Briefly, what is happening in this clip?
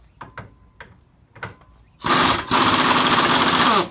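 Impact wrench hammering a track bar bolt loose.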